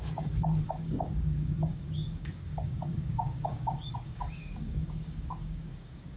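A broody hen clucking softly and repeatedly, about three clucks a second, the clucks thinning and fading near the end, with a few brief high peeps from newly hatched peachicks. A low steady hum runs underneath.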